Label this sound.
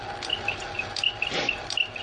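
metal lathe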